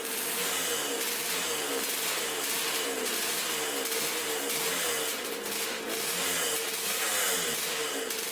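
1977 Suzuki RM125's single-cylinder two-stroke engine running on its stand just after its first start in over 20 years, its pitch wavering up and down a little.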